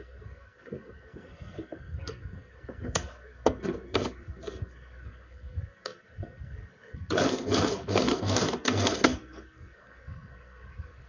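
Fabric being handled at a domestic sewing machine, with scattered clicks and knocks. About seven and a half seconds in, the machine stitches slowly for about two seconds, giving a clicking stroke roughly four times a second as it begins a topstitching seam.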